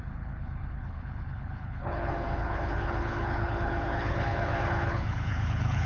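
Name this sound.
train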